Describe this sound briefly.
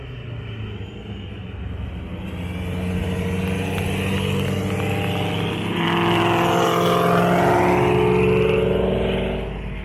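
Race car engines at full throttle on the track.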